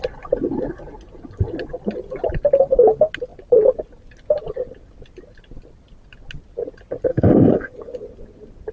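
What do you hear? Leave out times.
Muffled underwater sound heard through a camera's waterproof housing.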